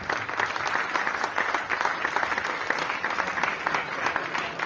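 Audience applauding: a steady round of many people clapping.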